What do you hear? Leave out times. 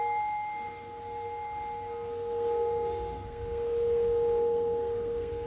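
Small metal singing bowl ringing out faintly after a strike, its low tone and higher overtones fading slowly with a slow swell and ebb.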